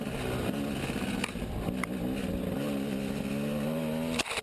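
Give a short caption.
Gas Gas EC300 300cc single-cylinder two-stroke dirt bike engine, revving up and down again and again as the rider works the throttle over rough trail.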